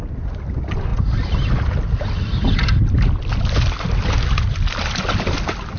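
Wind buffeting the microphone on a small open boat at sea, a steady rumble with a few light knocks.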